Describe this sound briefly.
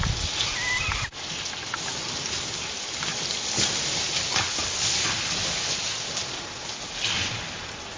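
Footsteps crunching and sliding on loose scree, an irregular gritty patter of stones underfoot.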